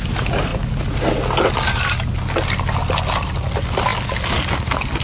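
Dozens of plastic fishing floats and small bottles clattering and rattling onto an asphalt road as a cloth bag is shaken empty, with the bag rustling, over a steady low rumble.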